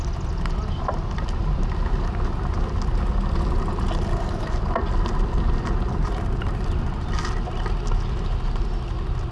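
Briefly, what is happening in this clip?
Steady low rumble of a bicycle rolling slowly across asphalt, picked up by a camera mounted on the bike: wind on the microphone and tyre noise.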